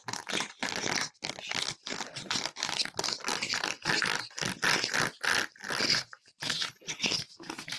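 Close-miked crinkling and scratching of Halloween props: a thin printed mask being flexed and handled, and fingers scratching a small decorative pumpkin. The sound comes as a rapid, irregular stream of short scratchy strokes, with a couple of brief pauses in the second half.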